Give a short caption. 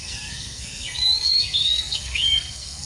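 Birds calling outdoors.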